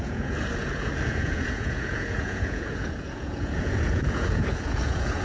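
Wind buffeting the microphone in a steady low rumble, with an SUV slowly approaching along a muddy track; the rumble grows louder over the last couple of seconds as the car draws near.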